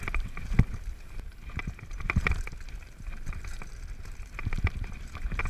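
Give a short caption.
Mountain bike rattling and clattering down a rocky trail, a dense, irregular run of knocks and clicks from the bike jolting over stones, over a steady low rumble.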